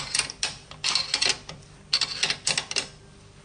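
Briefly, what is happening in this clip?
Bursts of rapid metallic clicking and clinking from hand tools working on a stainless-steel Grundfos SQF submersible pump held in a vise.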